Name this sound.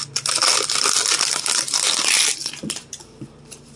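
foil wrapper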